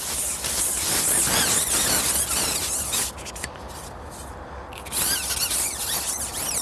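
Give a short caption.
A carbon fishing pole being shipped out and back by hand, its sections sliding and rubbing with a scraping hiss that comes and goes in stretches.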